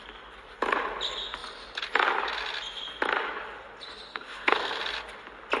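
Tennis ball being struck by rackets and bouncing on a hard court, about five sharp hits roughly a second apart, each echoing in the empty stadium.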